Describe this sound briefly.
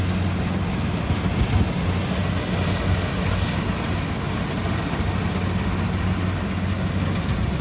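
Tracked rice combine harvester running steadily while cutting and threshing: a deep, even engine hum under a broad rushing of the threshing works.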